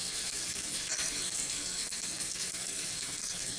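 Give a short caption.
Shallots, curry leaves and dried red chillies sizzling in hot coconut oil in a metal kadai, with a few sharp clicks as they are stirred.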